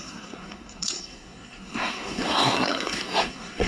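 Rock straps being cinched down over firewood on a motorcycle's rear rack: two sharp clicks, then a scraping rustle of about a second and a half as a strap is pulled tight over the load.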